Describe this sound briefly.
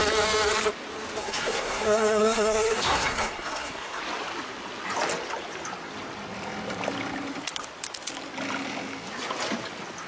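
Insect buzzing.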